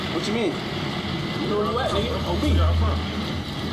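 Men's voices talking outdoors over a low, steady vehicle hum that swells briefly about two and a half seconds in.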